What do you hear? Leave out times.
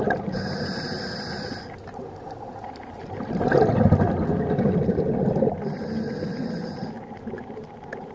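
Scuba regulator breathing underwater: a short hiss on each inhale.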